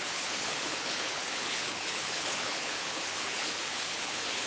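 A steady, even hiss with no distinct knocks or snaps standing out.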